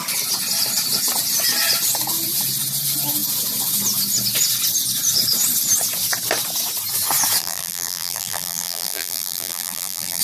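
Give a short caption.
A sandpaper block rubbed by hand over primed plastic motorcycle fenders and side panels, a scratchy hiss of quick back-and-forth strokes.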